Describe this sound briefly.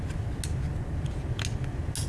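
Small sharp clicks and a brief rustle as hands handle and press at a Sony FX30 cinema camera fitted with its top handle and lens: about six clicks spread out.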